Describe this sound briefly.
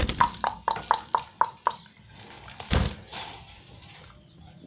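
Wire-mesh bird cage rattling and clinking as it is handled.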